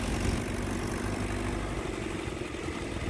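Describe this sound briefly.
Old pickup truck's engine running as it drives slowly along a rough dirt track, with road and wind noise over the microphone.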